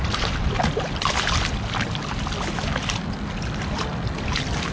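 Hooked black drum splashing at irregular moments in shallow water at the shoreline, over a steady rumble of wind on the microphone.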